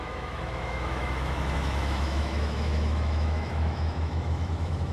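A motor vehicle's engine running, a low rumble growing louder over the first few seconds, then turning to a fast, uneven throb about two-thirds of the way through.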